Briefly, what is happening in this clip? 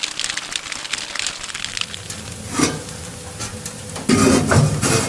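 Dense, irregular crackling of fire burning through dry field stubble.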